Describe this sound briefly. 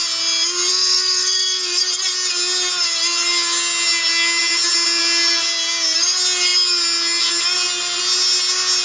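Dremel rotary tool with a cutoff wheel cutting through a rusted exhaust bolt.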